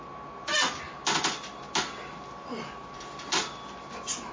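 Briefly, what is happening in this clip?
Forceful exhalations and short grunts from a man straining through weighted pull-ups, about five in all.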